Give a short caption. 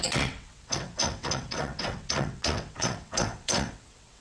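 Hydraulic bottle jack being pumped by its steel handle.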